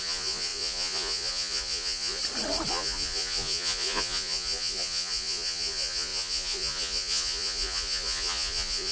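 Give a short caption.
Steady, high-pitched chorus of insects: a dense, fast-pulsing drone that does not let up.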